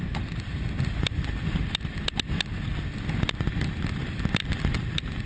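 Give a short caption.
Riding sound of a 2001 Kawasaki ZX-6R's inline-four at steady road speed, with heavy wind rush on the camera microphone and sharp crackles now and then.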